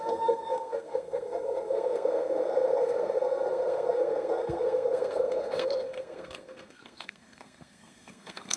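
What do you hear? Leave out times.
Small electric motor of a battery-powered Brio toy train whirring.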